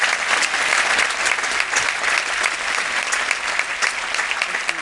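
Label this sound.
audience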